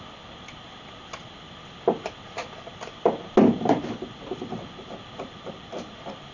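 Clicks and knocks of a Chevy HEI distributor being handled and turned over on a workbench while the rotor screws are worked loose. There is a quick cluster of knocks about one and a half to three and a half seconds in, the loudest near the middle, followed by lighter ticks.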